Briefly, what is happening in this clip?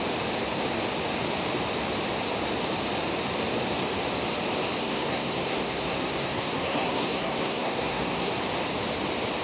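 Waterfall on Spruce Brook pouring over a rock ledge into a pool, a steady rushing hiss; the brook is running high after heavy rain.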